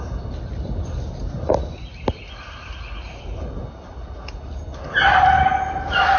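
Two sharp clicks about half a second apart, then, starting near the end, a beagle baying in long pitched notes as it opens on the rabbit's track.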